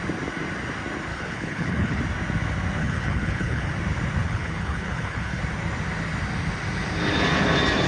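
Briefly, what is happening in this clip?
Jet airliner engines running.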